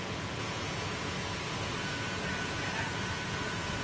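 Steady low machine rumble from a glass cutting line, with a faint thin whine that comes in about halfway through.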